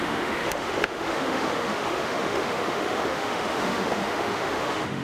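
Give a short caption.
Swollen, muddy floodwater rushing steadily past a damaged river crossing.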